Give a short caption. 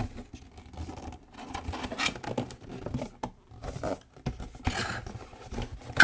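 Cardboard diorama wall pieces being folded and handled: repeated scrapes, rubs and light taps of cardboard, with a few sharper knocks.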